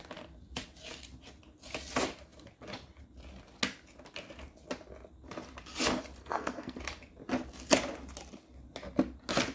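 Irregular crinkling, tearing and clicking as fingers pick at and peel a seal off a plastic Hatchimals Mini Pixies Fashion Show toy box, with a handful of sharper crackles scattered through.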